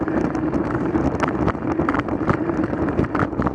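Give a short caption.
A road bike being ridden, heard from a camera carried on the moving bike.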